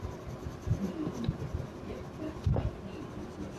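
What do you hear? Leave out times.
Coloured pencil scratching faintly on drawing paper in short shading strokes.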